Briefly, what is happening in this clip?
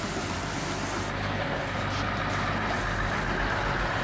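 Scania R580 V8 truck with an open exhaust pipe, its engine running as it pulls away and drives past.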